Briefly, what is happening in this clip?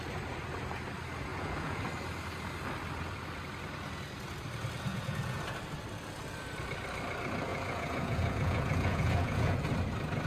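Tractor's diesel engine running while driving, its note rising and falling a few times.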